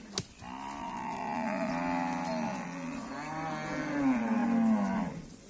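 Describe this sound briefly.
A herd of cattle mooing, one long call after another, each rising and falling in pitch.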